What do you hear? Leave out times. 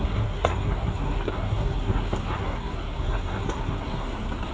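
Truck's diesel engine running steadily, heard from inside the cab while the truck creeps over rough quarry ground, with cab rattles and a few sharp knocks.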